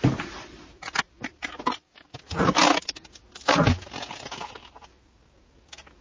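Kitchen clatter: a spoon knocking and scraping in a slow cooker's crock while the sauce ingredients are mixed. It is a string of sharp knocks and scrapes, the loudest about three and a half seconds in.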